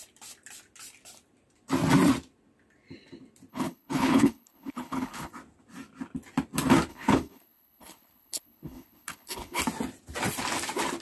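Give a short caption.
A cardboard shipping box being opened by hand.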